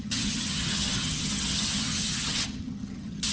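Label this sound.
spray gun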